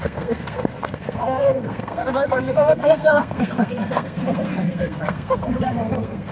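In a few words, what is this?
voices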